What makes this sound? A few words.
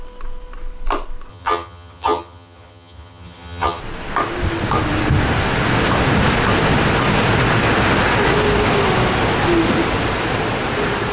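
wood carving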